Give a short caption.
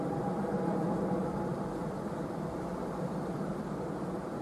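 Boeing 777-300ER jet engines on the runway.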